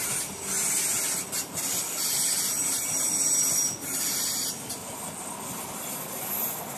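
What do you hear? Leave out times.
Rhaetian Railway metre-gauge electric train approaching and passing on a curve, wheels running on the rails with a high squeal from the curving track.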